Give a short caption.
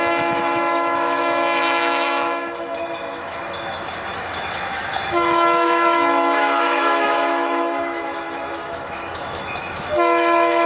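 Diesel locomotive's multi-note air horn sounding four long blasts.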